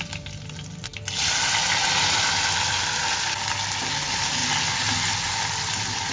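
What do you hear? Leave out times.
Curry leaves crackling and spitting in hot olive oil in a steel kadai.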